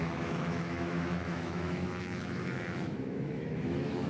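Several racing scooter engines running hard around a short track: a loud, dense buzzing drone whose pitch shifts as the bikes accelerate and pass.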